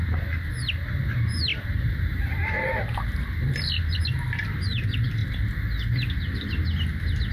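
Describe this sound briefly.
Bangkok gamefowl chicks, 24 days old, peeping in many short, high, falling chirps.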